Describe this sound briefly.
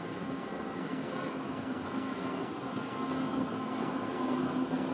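Intermodal freight trains passing: the last wagons of one train rumble by.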